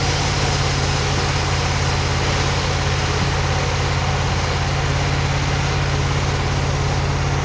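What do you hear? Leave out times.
Wood-Mizer LT35 HD bandsaw sawmill's engine running steadily.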